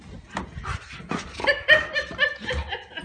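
A person laughing in a quick run of short, high-pitched bursts about one and a half seconds in, after a stretch of scattered knocks and handling noise.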